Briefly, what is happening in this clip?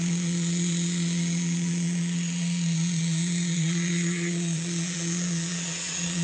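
Variable-speed rotary polisher with a wool buffing pad running against a fibreglass boat hull, working compound into the gelcoat.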